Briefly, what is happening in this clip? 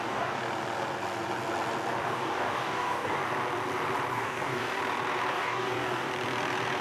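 Helicopter flying off with a slung load.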